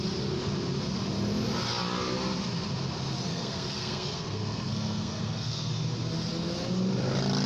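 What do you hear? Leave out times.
A motorcycle convoy riding past one bike after another, a continuous mass of engines, heard from inside a road tunnel.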